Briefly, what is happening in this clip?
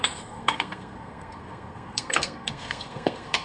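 Steel hand tools clinking and knocking as a socket and long-handled wrench are fitted onto a front axle hub nut.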